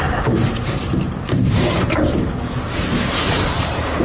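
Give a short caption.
A canoe being strapped to a roof rack: nylon straps rubbing and slapping against the hull.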